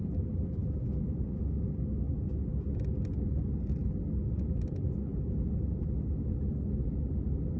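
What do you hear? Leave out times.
Steady low rumble inside the cabin of an Airbus A320 in flight: the jet engines and the airflow over the fuselage, even and unbroken.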